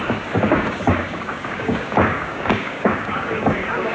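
A string of irregular sharp thuds from boxers' feet on the ring canvas and gloves landing, over steady crowd noise with voices in it.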